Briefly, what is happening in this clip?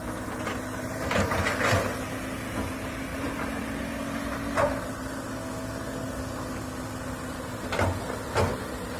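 Komatsu hydraulic excavator's diesel engine running steadily under load as it digs soil.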